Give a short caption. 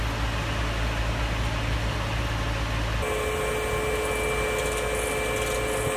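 Engine of a heavy truck-mounted recovery crane running steadily.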